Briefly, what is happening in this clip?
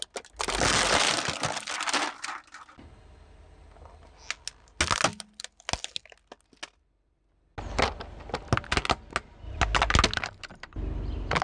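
A car tyre rolling over and crushing plastic toys and cans of Red Bull: a run of sharp plastic cracks and crunches.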